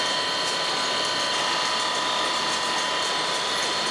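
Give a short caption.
Egg grading and packing line running: roller conveyors and egg-handling mechanisms clattering with dense, fine clicking over a steady machine hum of several pitches.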